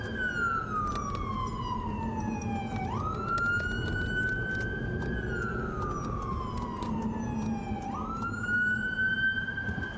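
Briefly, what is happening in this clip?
Fire department emergency vehicle's siren in wail mode.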